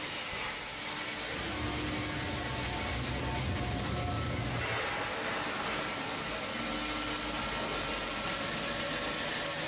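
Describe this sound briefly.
Chiron gantry-type milling machine running under power: a steady hiss with faint high, steady tones.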